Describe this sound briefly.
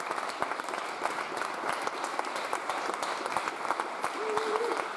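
Congregation applauding.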